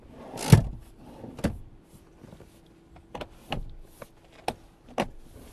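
Manual front passenger seat of a Toyota Harrier being adjusted by hand: a series of clicks and clunks, one with a short sliding rush just before it about a second in, as the seat moves on its rails and latches into place.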